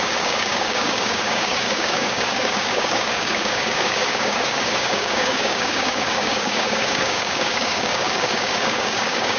Park Springs Park, Bentonville, Arkansas, USA - Park Springs Park Spring
Park Springs Park spring
23 April 2022, ~14:00